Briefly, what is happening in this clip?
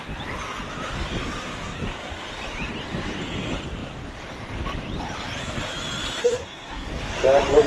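Electric RC truggies racing on a dirt off-road track: the high motor whine rises and falls as the cars accelerate and brake, over a steady hiss of tyre and track noise.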